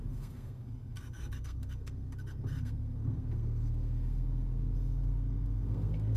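Engine and road drone of a 2016 Mercedes-AMG GLA 45's turbocharged 2.0-litre four-cylinder, heard inside the cabin: a steady low hum that rises in pitch and grows louder near the end. A few light clicks come about one and a half seconds in.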